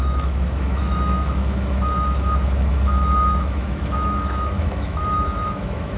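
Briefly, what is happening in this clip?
Caterpillar 950M wheel loader's diesel engine running and pulling hard as the machine drives.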